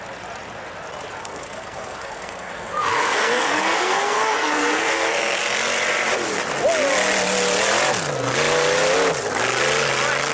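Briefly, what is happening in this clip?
Rock-crawler buggy's engine revving hard over and over, its pitch rising and falling, as it climbs a steep rocky hill.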